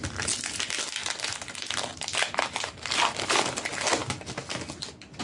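Foil wrapper of a Pokémon card booster pack crinkling unevenly as it is handled and opened.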